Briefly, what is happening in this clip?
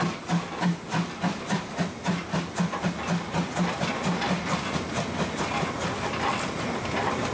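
Narrow-gauge steam locomotive pulling away.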